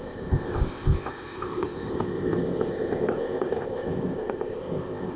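Handheld hair dryer running steadily, blowing on a wet dog's coat. A few low thumps come about half a second to a second in.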